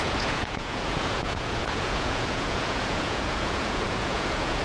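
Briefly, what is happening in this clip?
Steady rush of a high waterfall, Brandywine Falls, pouring into its plunge pool.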